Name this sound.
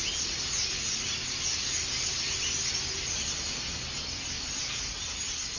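bird flock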